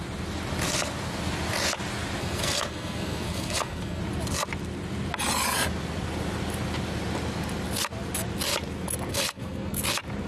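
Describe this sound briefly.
Kitchen knife cutting onions on a chopping board.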